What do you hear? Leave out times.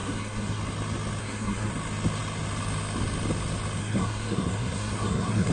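Sonalika DI 745 tractor's diesel engine running steadily while pulling a loaded sand trolley. It grows gradually louder as the tractor approaches.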